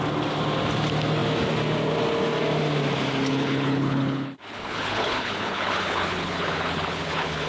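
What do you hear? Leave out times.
Sea Ray 175 bowrider's sterndrive engine running at speed over the rush of water.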